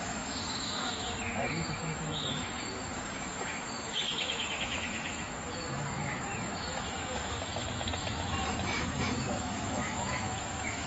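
Insects singing a steady, unbroken high-pitched drone, with short pulsed chirps now and then.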